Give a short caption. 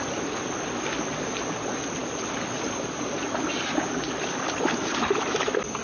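Shallow rocky stream running, a steady rush of water with occasional small splashes and clicks.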